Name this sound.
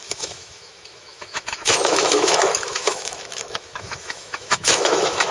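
gunshot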